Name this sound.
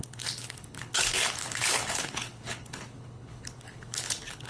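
card wrapper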